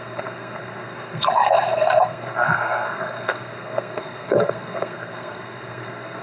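Water poured out of a small plastic cauldron into a glass measuring cup: a short splashing trickle about one and a half seconds in, then a faint trickle and a single sharp drip a little later.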